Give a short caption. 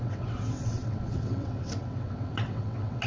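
Snow crab legs being cracked and picked apart by hand close to the microphone, with irregular sharp crackles and snaps of shell mixed with chewing and lip-smacking clicks.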